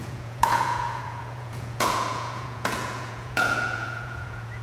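Pickleball rally: a plastic ball struck back and forth by paddles, five sharp pops about a second apart, each with an echoing ring.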